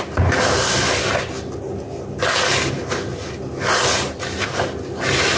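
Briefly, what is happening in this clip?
A hand mixing flour and egg in a plastic bowl.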